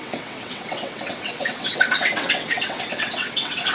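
Apple juice poured from a carton into a glass bowl: faint splashing and dripping as the juice lands in the bowl.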